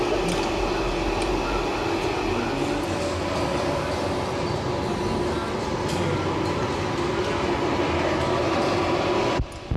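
Steady buzzing hiss of a TIG welding arc on DC at a 375-amp setting, with the welding machine and its water cooler running underneath. It cuts off suddenly near the end with a couple of sharp knocks.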